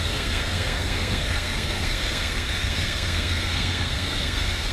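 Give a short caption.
Suzuki Bandit motorcycle's inline-four engine running at a steady highway cruising speed, buried under heavy, constant wind rush on the bike-mounted camera.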